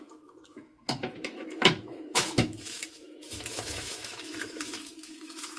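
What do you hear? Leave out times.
Slime being squeezed and kneaded by hand.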